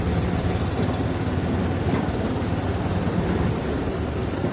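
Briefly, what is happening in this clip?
Miniature railway train running steadily, heard from the cab, a continuous rumble.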